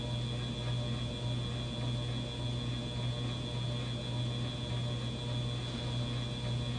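An Evergo "Banana Fan" 52-inch ceiling fan running, its oil-bath motor giving a constant low buzzing hum that reverberates through the large blades.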